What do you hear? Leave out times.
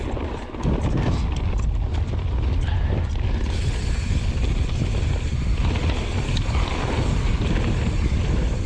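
Wind rushing over the microphone of a mountain bike riding down a trail, with tyre noise and scattered clicks and rattles from the bike.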